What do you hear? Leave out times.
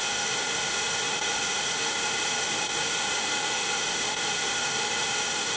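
Heavily distorted, effects-processed audio: a loud, harsh, unbroken noise with several held tones in it that creep slightly upward in pitch.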